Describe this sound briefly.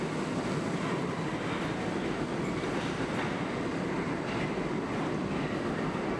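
R68A subway train running out of the station, a loud steady rumble of steel wheels on rail with scattered clicks as the wheels cross rail joints.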